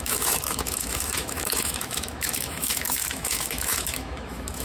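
Foil wrapper of a Pokémon card booster pack crinkling as it is opened by hand, a run of sharp crackles that stops about four seconds in.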